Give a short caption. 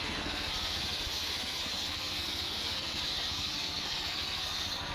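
Engine-driven homemade circular sawmill running steadily, its belt-driven blade sawing coconut-palm wood into beams and rafters.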